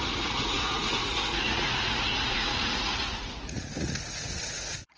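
A dump truck tipping a load of gravel: a steady, dense rush of engine noise and sliding stones, thinning a little near the end and cutting off suddenly about five seconds in.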